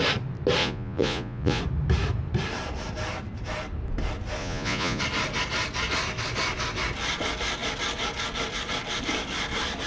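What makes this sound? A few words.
wood sanding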